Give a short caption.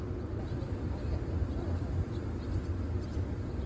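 JR Freight EH200 "Blue Thunder" electric locomotive's cooling blowers running steadily after start-up: a continuous whooshing rumble.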